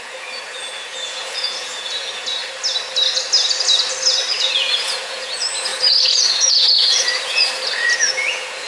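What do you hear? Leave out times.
Wild songbirds singing in several short bursts of high chirping and warbling notes.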